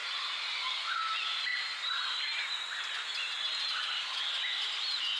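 Many small birds singing and chirping at once, short overlapping calls and quick up-and-down whistled notes over a steady hiss.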